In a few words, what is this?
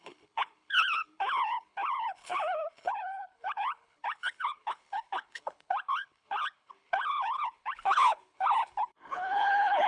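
animal calls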